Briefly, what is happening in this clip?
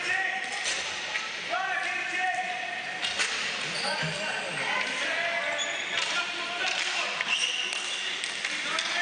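Ball hockey play in an indoor arena hall: many overlapping voices of players and spectators shouting and calling out, with scattered sharp clacks of sticks and the ball hitting the floor and boards.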